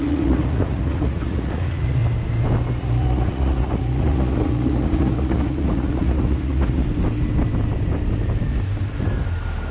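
15 hp Suzuki outboard motor running steadily at speed, pushing a rigid-hull inflatable dinghy, with wind buffeting the microphone.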